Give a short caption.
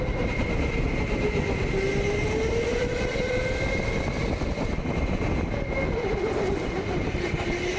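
Electric go-kart driven hard around a track, heard up close at the fender.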